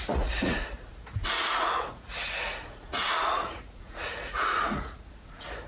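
A person breathing hard through a set of one-arm dumbbell rows: four breaths out, about a second and a half apart.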